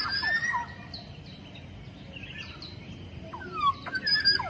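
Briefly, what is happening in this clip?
Black-naped oriole (kepodang) calling.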